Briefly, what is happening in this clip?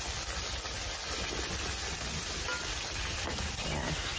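Food sizzling faintly on a charcoal kettle grill, a steady high hiss.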